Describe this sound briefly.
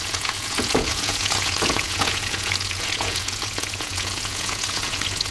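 Chika (surf smelt) deep-frying unbattered in hot oil: a steady sizzle with scattered sharp clicks and pops.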